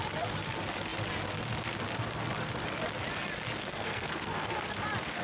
ish, South Africa - Pipe Dreams Burn
Inner perimeter perspective of the burning oif the art piece Pipe Dreams at 2019 Afrikaburn. Recorded in ambisonic B Format on a Twirling 720 Lite mic and Samsung S9 android smartphone
Northern Cape, South Africa, April 2019